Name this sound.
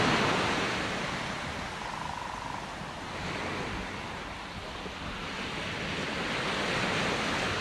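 wind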